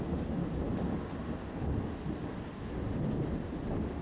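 Rolling thunder rumbling low, swelling several times, over the steady sound of rain.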